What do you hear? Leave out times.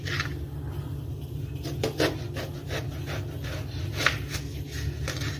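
Kitchen knife slicing through a round eggplant into thick rounds and knocking on a plastic cutting board: a few scattered knocks over a steady low hum.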